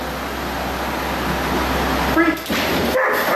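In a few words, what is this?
dog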